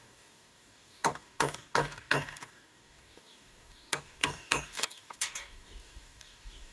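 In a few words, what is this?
hammer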